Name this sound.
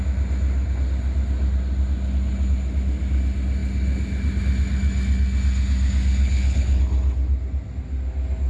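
diesel locomotive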